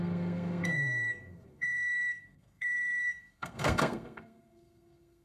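Microwave oven running with a steady hum that winds down as its cycle ends, then three half-second beeps about a second apart signalling the timer is done. A loud clunk of the door being opened follows about three seconds in.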